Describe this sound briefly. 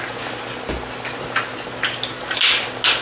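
Close-miked chewing of a calzone: soft, scattered mouth clicks and smacks over a low steady hum.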